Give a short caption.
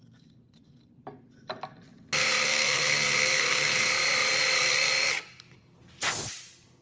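Workshop sounds of a wooden blank being prepared: knocks and rubbing of wood being handled.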